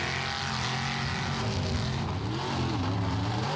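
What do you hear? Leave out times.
Ford mud truck engines at full throttle, the revs rising and falling again and again as the drivers work the throttle.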